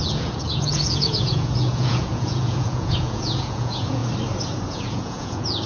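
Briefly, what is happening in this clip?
Birds chirping in short, quick falling notes, repeated many times, over a steady low hum.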